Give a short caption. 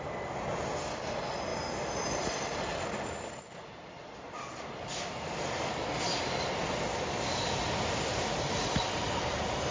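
Shinkansen trains passing one after another on the elevated viaduct overhead: a rising rush of wheels and running gear with thin high squealing tones.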